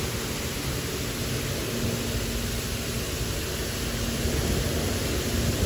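Mark VII touch-free automatic car wash spraying high-pressure water over a car: a steady, loud hiss of spray with a faint low hum underneath, growing a little louder about halfway through.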